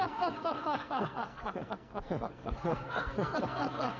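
A man laughing hard into a handheld microphone: a rapid run of short 'ha' bursts, each falling in pitch, about four or five a second.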